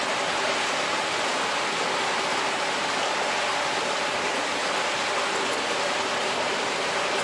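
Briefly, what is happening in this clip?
Steady rush of water running through trout-egg incubation trays in a hatchery, with a faint steady hum underneath.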